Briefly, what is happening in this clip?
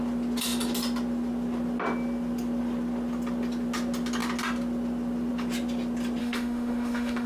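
Irregular clinks and taps of a small electric spice grinder's cup being handled and knocked against a bowl to empty it. A steady low hum runs underneath.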